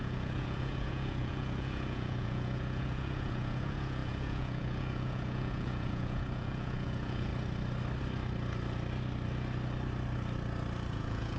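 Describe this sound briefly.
KTM 520 dirt bike's four-stroke single-cylinder engine running steadily, its note holding nearly constant.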